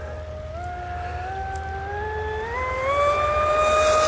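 Fast electric RC speedboat under throttle: the brushless motor's whine climbs in pitch in steps and grows louder as the boat accelerates across the water.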